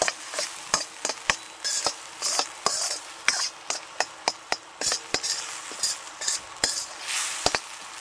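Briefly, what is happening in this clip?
A spatula stirring and scraping goat brain frying in oil in a steel karahi, with many irregular sharp clinks of the spatula against the pan over a steady sizzle.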